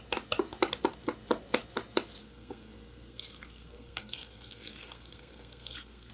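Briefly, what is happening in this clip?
A wire whisk clicks sharply and rapidly against a glass mixing bowl as sifted cake flour is beaten into an egg-yolk, milk and oil mixture.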